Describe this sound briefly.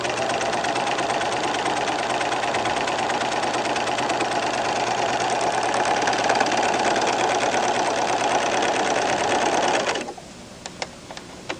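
Pfaff Hobbylock serger sewing a test seam.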